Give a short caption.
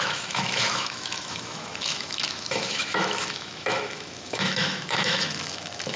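Prawns and green cafreal masala sizzling in a stainless steel pan, stirred with a wooden spatula that scrapes and knocks against the pan.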